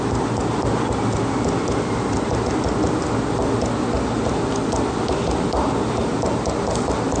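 Quick, irregular light taps of a pen tip dotting onto paper laid on a wooden table, several ticks a second and thicker toward the end, over a steady low hum.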